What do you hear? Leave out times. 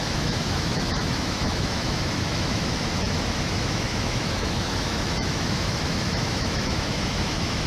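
White water of a swollen river rushing through rocky rapids, a loud, steady, dense rushing noise.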